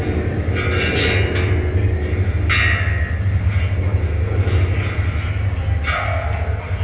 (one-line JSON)
{"title": "Fishermans Bothy Isle of Mull, UK - Wire Fence", "date": "2019-11-14 15:44:00", "description": "A wire fence surrounding a small field next to where I was staying. As the wind blew, small stalks of grass and bracken 'played' the wires of the fence and the mics picked up the\nsound of the wind as an overlay to the whole performance. JRF contact mics into a Sony M10", "latitude": "56.38", "longitude": "-6.06", "altitude": "2", "timezone": "Europe/London"}